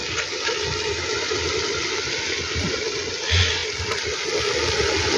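Clay pot of chicken pieces boiling over a fire, giving a steady bubbling. There is a brief knock about three and a half seconds in.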